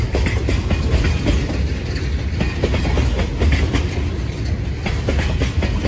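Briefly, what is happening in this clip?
Freight train tank cars rolling past, their steel wheels clacking over the rail joints.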